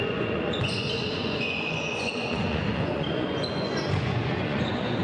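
Basketball game in a gym: steady crowd noise with a ball bouncing on the court and high, short sneaker squeaks on the hardwood.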